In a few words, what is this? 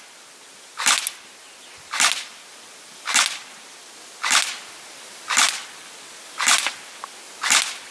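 airsoft rifle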